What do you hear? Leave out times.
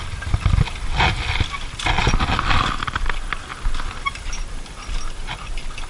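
Knocks and clinks from a climber going up a rope ladder with wooden rungs: shoes and rungs bumping and harness hardware rattling.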